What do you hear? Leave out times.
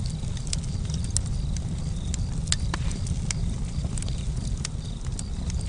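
Fire crackling.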